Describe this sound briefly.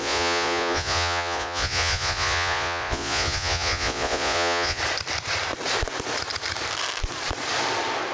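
Fireworks finale: many aerial shells bursting in rapid succession, a dense run of bangs and crackling.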